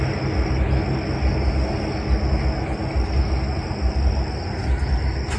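Crickets trilling: a steady high-pitched trill with short breaks about a second in, around three seconds and near five seconds, over a low background rumble.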